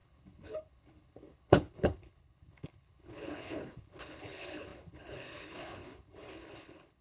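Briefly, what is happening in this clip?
A few light ticks and taps.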